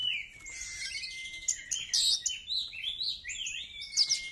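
Oriental magpie-robin singing: a varied run of clear whistles, with one long whistle held steady for about a second near the start, then a quick series of sharp, rising and falling notes.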